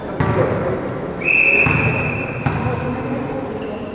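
A referee's whistle blows one steady high tone about one and a half seconds in, over a few separate hollow thuds of a volleyball bouncing on the hall floor, all echoing in the sports hall.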